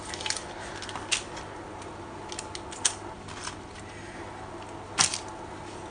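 Scattered small clicks and taps from hands laying sliced tomatoes and onion rings onto a paper-lined plate, the loudest a little after four and a half seconds in, over a steady low hum.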